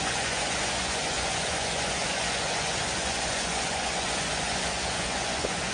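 Shallow forest stream flowing over stones and gravel: a steady rushing hiss with a low rumble underneath.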